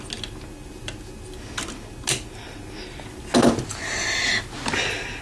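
Lego bricks clicking as a plastic wing is pressed back onto a Lego model plane: a few sharp snaps, the loudest about three and a half seconds in, followed by a short rustle of plastic being handled.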